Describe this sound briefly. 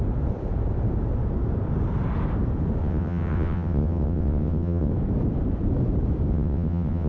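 Steady wind buffeting on the microphone and road rumble from a vehicle driving along a road.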